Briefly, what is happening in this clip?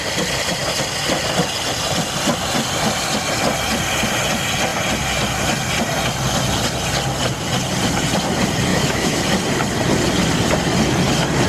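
SR Q class 0-6-0 steam locomotive working a goods train, its exhaust chuffing and steam hissing over the rattle of the wagons on the rails, growing steadily louder as it draws near.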